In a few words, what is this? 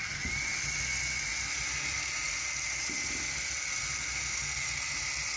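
toy helicopter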